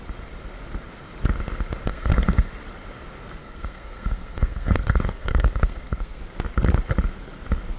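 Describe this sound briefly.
Mountain bike rolling fast down a leaf-covered dirt trail: uneven rattles and thumps as it hits bumps in the track, over a constant low rumble.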